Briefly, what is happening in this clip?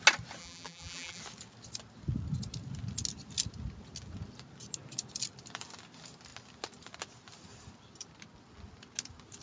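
Aluminium poles of a folding camp table clicking and clinking as it is unpacked and unfolded, with rustling of its nylon carry bag and a few soft knocks of handling.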